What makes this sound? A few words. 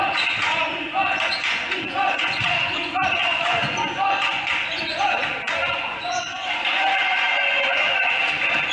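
basketball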